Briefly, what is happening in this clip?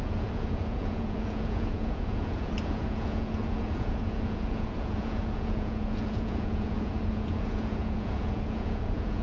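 Steady road and engine noise inside a moving car's cabin: an even low rumble with a steady hum, and a few faint ticks.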